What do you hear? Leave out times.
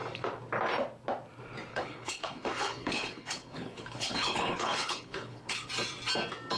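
Metal hand tools and a metal part clinking and clanking on a workbench while the part is taken apart with a screwdriver: many sharp, irregular clicks and knocks throughout.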